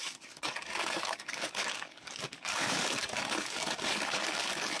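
Clear plastic bag crinkling and rustling as hands pack small zip bags of diamond-painting drills into it. The crinkling is patchy at first and grows fuller and steadier about three seconds in.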